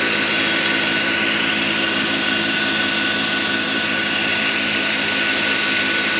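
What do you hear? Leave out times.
Kubota B3030 compact tractor's three-cylinder diesel running steadily at working speed, driving a front-mounted PTO snowblower that is throwing snow, with a steady high whine over the engine.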